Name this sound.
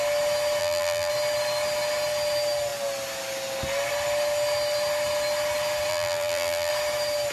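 shop vacuum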